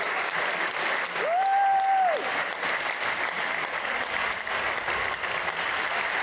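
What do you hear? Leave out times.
Audience applauding steadily.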